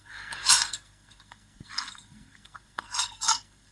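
Young miniature rabbits crunching dry food pellets from a metal bowl, heard as several short bursts of crunching.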